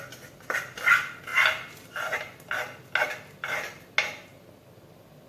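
Hollow knocks on an upturned clay mortar as it is rapped to shake pounded chili out into the pot: about nine knocks over four seconds, then they stop.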